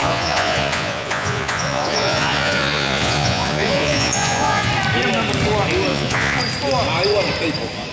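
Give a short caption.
A basketball bouncing on a gym's hardwood court during a youth game, with knocks and steps of play and a steady babble of voices, all echoing in the large hall.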